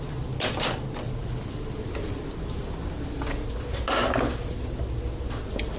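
Kitchen clatter of a frying pan and a wooden spatula: two light knocks about half a second in, then a louder clatter, half a second long, of the pan being set down on the stovetop about four seconds in.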